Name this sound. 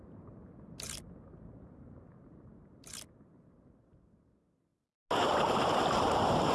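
water rush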